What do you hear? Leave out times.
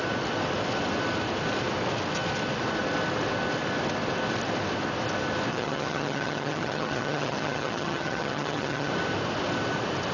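Jet airliner's turbofan engines at take-off power heard from inside the cabin during the take-off roll: a loud, steady rush with a steady whine on top.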